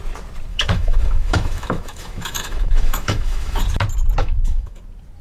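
Metal chain on a German Shepherd's collar jingling and clinking in short rattles as the dog is stroked and scratched around the neck, dying down near the end.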